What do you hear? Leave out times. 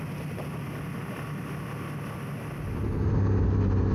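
Wind rushing over the microphone while a Honda Africa Twin CRF1000L motorcycle rides at road speed.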